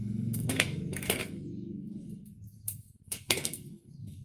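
Crisp, set peanut-jaggery chikki pieces being broken apart by hand and lifted off a steel plate: a scattered series of about seven sharp clicks and cracks. A low steady hum underneath fades out about halfway through.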